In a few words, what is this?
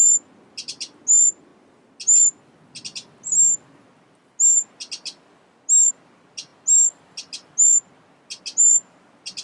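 wren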